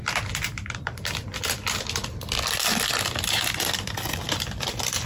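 Plastic trading-card pack wrapper crinkling and rustling in irregular small crackles and clicks, louder for a moment about two and a half seconds in.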